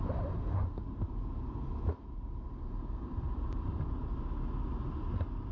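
Steady drone of a small propeller plane's engine heard inside the cabin, low and rumbling with a steady high whine over it. A brief knock comes about one and a half seconds in, after which it is a little quieter.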